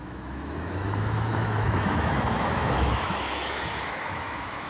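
A car driving past on the road: engine hum and tyre noise swelling to a peak about two to three seconds in, then fading away.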